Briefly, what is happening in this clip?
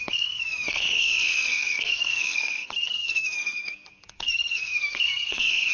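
A Phatboy 'Devil's Playground' fireworks cake firing shot after shot of whistling effects, each whistle falling in pitch, with sharp cracks among them.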